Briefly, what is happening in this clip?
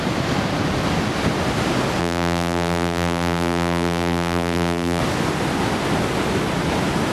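Niagara Falls: the water of the falls and the churning river below making a dense, steady rushing noise without a break.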